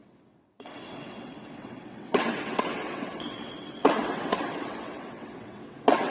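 Badminton rackets striking a shuttlecock during a doubles rally: about five sharp cracks, some in quick pairs, each ringing briefly in the hall over steady hall background noise, which cuts in about half a second in.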